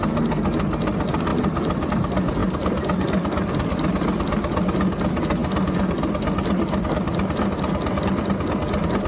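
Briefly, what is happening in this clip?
Steam traction engine running steadily on the move, with a rapid, even mechanical beat.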